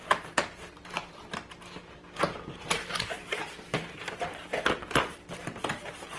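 Cardboard box being opened by hand: fingers picking at packing tape and pulling the cardboard flaps open, a run of irregular sharp taps, scrapes and rustles.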